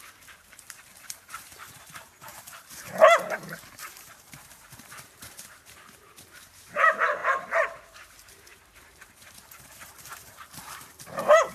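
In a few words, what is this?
dog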